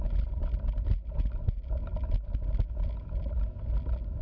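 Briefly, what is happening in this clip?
Wind rumble buffeting a bike-mounted action camera's microphone as a mountain bike rolls over a dirt road, with constant small rattles and knocks from the bumpy ride.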